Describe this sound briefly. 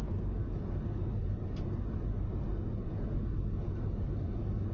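Jet airliner's engines at takeoff power, heard from inside the cabin over the wing, with a loud, steady, deep rumble from the takeoff roll down the runway.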